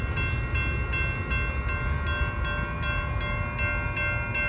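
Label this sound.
crossing bell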